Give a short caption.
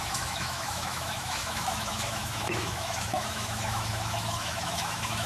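Steady trickle of running water with a faint low hum underneath, and a few scattered sharp clicks.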